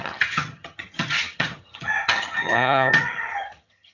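A basketball bouncing a few times on a concrete floor, then a rooster crowing about two seconds in: one long call that rises and falls in pitch, the loudest sound here.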